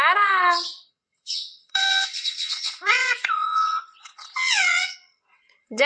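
Rose-ringed parakeet mimicking human speech, a word like "shri" at the start, followed by a string of short calls and squawks. The harshest, rasping squawk comes about one and a half seconds in.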